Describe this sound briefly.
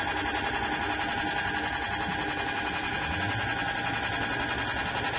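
Belt-driven soybean dehulling machine running steadily as split soybeans pour through its chutes: a constant whine with a fast, even pulsing.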